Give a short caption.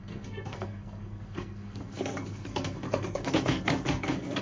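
Hand-washing clothes in a plastic bucket of water.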